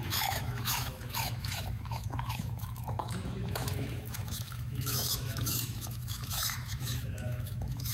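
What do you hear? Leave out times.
A dog chewing a piece of apple, a run of crisp crunches coming unevenly throughout, over a low steady hum.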